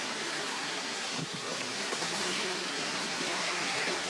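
Steady outdoor background noise, an even rushing hiss, with one brief click a little over a second in.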